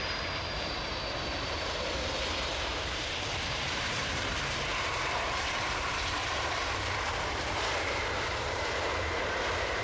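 Boeing 747-400 jet engines passing close by on the landing roll: a loud, steady jet roar that grows slowly louder. A high whine slides gently down in pitch early on, and a second whine comes in during the second half.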